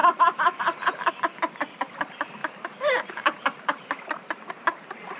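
An animal calling in a fast run of short, evenly spaced notes, about six a second, with a longer call about three seconds in.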